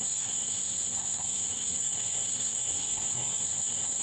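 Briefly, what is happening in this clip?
Loud, steady, high-pitched insect drone, as of forest cicadas.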